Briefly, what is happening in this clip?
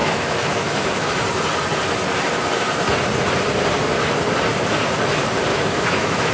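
South African Railways Class 25NC steam locomotive running under way, heard from inside the cab: a steady, even din of steam, working machinery and wheels on the rails.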